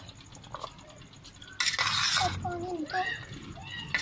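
Metal slotted spoon stirring and scraping chickpea-and-macaroni chaat around a steel platter, in two loud bursts about two seconds in and again near the end. Between them comes a brief high warbling sound.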